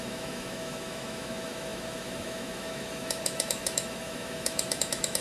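Computer mouse button clicked in two quick runs, about six clicks and then about ten, some seven a second, scrolling a text window on a Macintosh SE/30. A steady faint hum runs underneath.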